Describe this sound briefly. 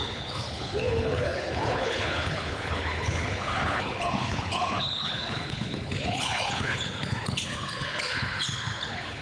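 Live basketball game sound in a gym: a ball dribbling and bouncing on the hardwood, with players' and spectators' voices echoing in the hall.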